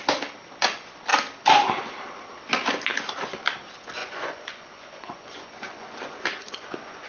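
Cardboard box being opened by hand, its lid pulled up and the flaps folded back: a quick run of sharp cardboard snaps and scrapes, the loudest a little after one and a half seconds in, followed by lighter scattered rustling of the flaps.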